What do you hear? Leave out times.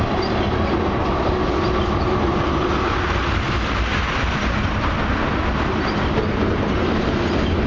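Loaded ethanol tank cars of a long freight train rolling past close by: a steady rumble of steel wheels on rail, with repeated clicks as the wheels cross the rail joints.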